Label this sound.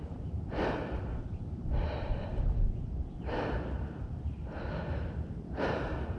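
breathing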